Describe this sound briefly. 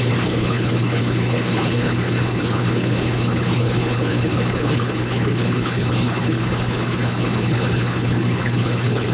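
Saltwater aquarium's circulating water trickling steadily, with a steady low hum from the tank's pump equipment.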